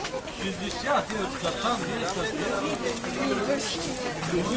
Sennoy market, Saint-Petersburg, Russia - Sennoy market
SPb Sound Map project
Recording from SPb Sound Museum collection
Sankt-Peterburg, Russia, 29 March 2015, ~16:00